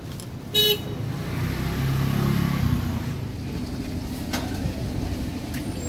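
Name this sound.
road traffic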